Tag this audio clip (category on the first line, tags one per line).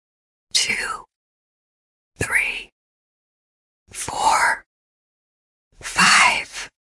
Speech > Solo speech
voice
english
female
whisper
number
counting
talk
speak
vocal